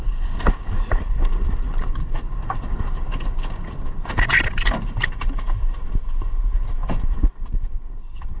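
Wind buffeting the microphone, with water splashing and scattered knocks and thuds as a hooked mahi-mahi is hauled alongside and swung over the gunwale into a small boat. The knocking is busiest about halfway through.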